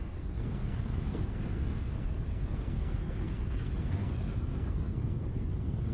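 Rough storm surf breaking, heavy and continuous, with strong wind buffeting the microphone in a low rumble.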